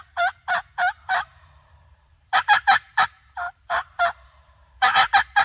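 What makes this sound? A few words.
turkey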